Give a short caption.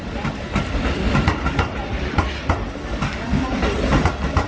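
Keihan 3000 series electric train passing through, its wheels clattering over rail joints and points in a long, dense run of clicks.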